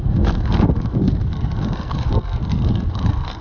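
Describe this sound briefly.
Riding a bicycle on an action camera.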